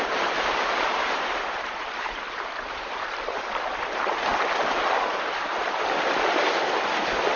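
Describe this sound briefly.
Bow wave of a sailing yacht under sail, water rushing and splashing along the hull as it cuts through choppy sea.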